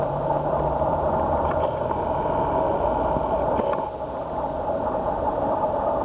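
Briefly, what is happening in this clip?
Slow-moving road traffic: the engines of a heavy lorry and its escort vehicles running, over a steady hum.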